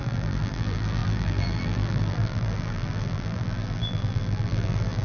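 Motorcycle engine idling with a steady low rumble.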